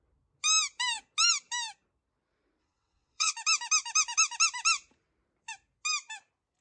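Squeaky buffalo dog toy squeezed over and over: four squeaks, then a quick run of about ten, then three more near the end. Each squeak bends up in pitch and back down.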